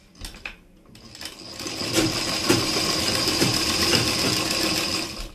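A few light clicks, then a sewing machine runs steadily for about four seconds, sewing a straight seam through cloth, and stops abruptly.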